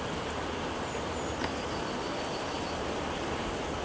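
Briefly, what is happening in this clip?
Dassault Falcon 7X three-engine business jet on final approach, still far off.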